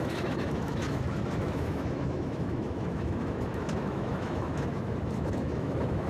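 Steady rumbling of a Tilt-A-Whirl car spinning as it rides around the ride's platform, with a few faint clicks.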